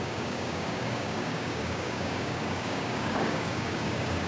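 Chicken pieces deep-frying in a wok of hot oil: a steady sizzle.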